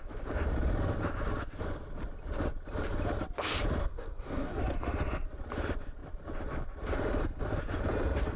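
Hero XPulse 200 4V's single-cylinder engine running at low speed as the motorcycle bounces over loose stones on a rough track, with irregular knocks and clatter from the tyres and suspension hitting rock.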